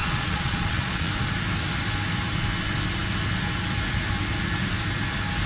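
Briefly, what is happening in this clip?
WFL M60 Millturn CNC turn-mill machine cutting metal: a steady machining din with a high, steady whine from the spindle and cut.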